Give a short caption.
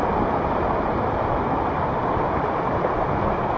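Steady, loud rush of water, an even hiss-and-rumble without any distinct events.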